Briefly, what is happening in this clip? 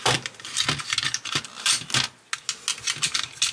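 Small metal and plastic parts of a diecast model car clicking and rattling as they are handled and fitted by hand.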